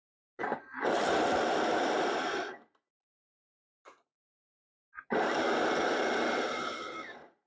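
Blender grinding blanched almonds into almond flour in two pulses at top speed, each about two seconds long, with a faint click between them. The short pulses keep the almonds from heating up and releasing their oil.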